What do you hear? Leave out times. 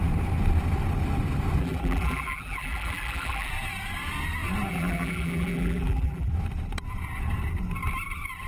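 Nissan 240SX's turbocharged SR20DET four-cylinder revving hard as it pulls up through the gears, heard from inside the car.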